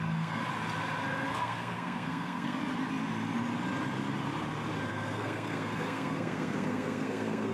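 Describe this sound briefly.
Diesel engine of a small Komatsu D20A crawler bulldozer running steadily as the machine reverses across loose dirt.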